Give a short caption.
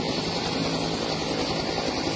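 Helicopter running loud and steady as it takes off, its rotor and engine noise filling the air.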